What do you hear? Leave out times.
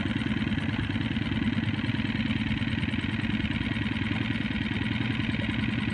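A boat's engine running steadily.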